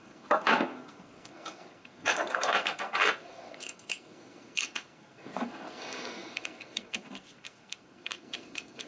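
Small metal clicks, clinks and handling knocks as a wrench and loosened screws are worked on the underside of a Singer 192K sewing machine, with parts set down on the wooden bench. Near the end comes a run of light ticks, about four a second.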